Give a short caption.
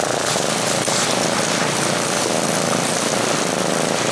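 Kitten purring.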